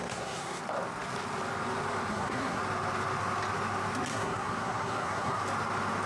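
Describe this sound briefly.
Onion bhaji batter being hand-mixed: sliced onions worked through gram-flour batter in a plastic bowl.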